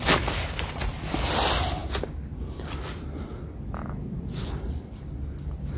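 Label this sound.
footsteps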